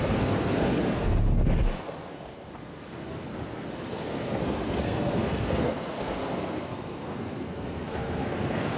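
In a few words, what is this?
ocean waves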